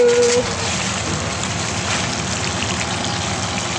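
Vegetables frying in a pan on the stove, a steady, even sizzle.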